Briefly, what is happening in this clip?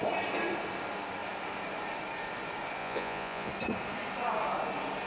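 Steady mechanical hum of workshop machinery.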